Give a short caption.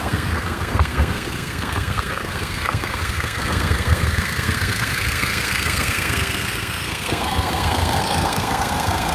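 Motor traffic on the road, heard from a moving bicycle, with wind rumbling on the phone's microphone.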